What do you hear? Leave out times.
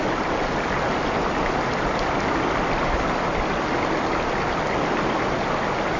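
Running water of a small stream making a steady rushing sound, with a few faint ticks.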